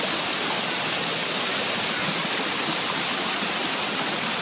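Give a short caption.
Steady, even rush of falling water from a waterfall on artificial rockwork, with no breaks or changes.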